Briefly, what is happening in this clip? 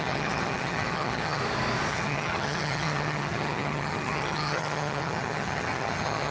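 Radio-controlled off-road buggies running laps on an indoor dirt track: a steady mix of small motors and tyres, with higher whines that rise and fade as cars pass, in a reverberant hall.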